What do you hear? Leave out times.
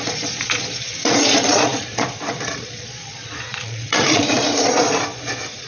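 Metal ladle scraping and knocking against a metal kadai while stirring raisins and cashews frying in ghee, with the ghee sizzling under it. Quick runs of knocks and scrapes.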